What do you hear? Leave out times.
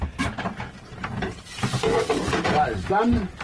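Metal utensils and a pan lid clinking and knocking against a frying pan on a gas hob, with frying eggs sizzling.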